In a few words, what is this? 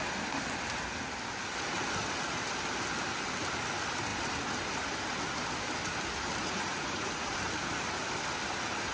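rain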